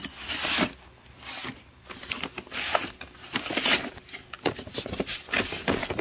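Firework cakes being handled: irregular scraping, rustling and light knocks.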